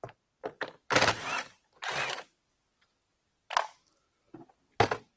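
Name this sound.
cordless drill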